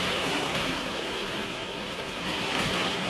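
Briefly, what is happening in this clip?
Rain falling on a car's roof and windshield, heard from inside the cabin: a steady hiss with scattered sharper drop hits on the glass.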